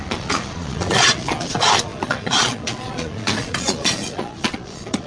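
A gloved hand scraping and sweeping across a wooden chopping block, clearing it in a series of rasping strokes, the strongest about a second and a half and one and a half seconds in.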